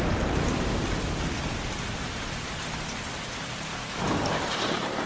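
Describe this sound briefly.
Thunderstorm.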